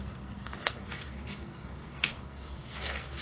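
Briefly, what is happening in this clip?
Scissors snipping through paper, faint and irregular, as a circle is cut out of a paper sheet.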